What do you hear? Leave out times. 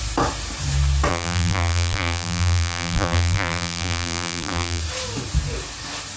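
Wooden spoon stirring minced beef in a frying pan, knocking against the pan at irregular intervals over a faint sizzle of the frying meat.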